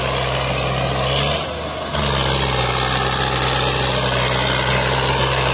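John Deere 5210 tractors' diesel engines running hard under full load in a tractor tug-of-war, their wheels spinning in the dirt. The steady engine note dips briefly just before two seconds in, then comes back louder.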